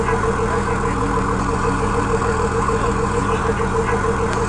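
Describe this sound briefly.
2017 Ford GT's twin-turbocharged 3.5-litre V6 idling steadily, heard close behind its exhaust outlets.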